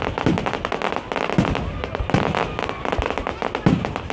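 Fireworks display: dense, rapid crackling and popping from shells bursting overhead, with four deeper bangs standing out among them.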